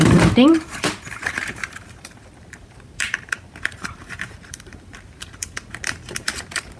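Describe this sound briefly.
Plastic strapping-band strips and a small metal key ring being handled: scattered clicks, rustles and scrapes as the ring is fitted and the stiff strips are threaded and pulled through a woven piece.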